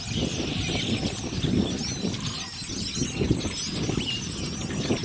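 A huge flock of blackbirds calling: a dense chatter of many overlapping high chirps, over a low rushing noise that swells and fades.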